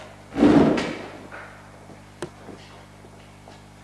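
A single loud thump with a short rustling tail about half a second in, then one sharp click about two and a half seconds in.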